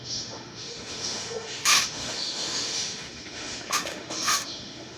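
Small hand trowel scooping and scraping loose potting soil over a concrete floor: three short scrapes, the first, about two seconds in, the loudest, the other two close together near the end.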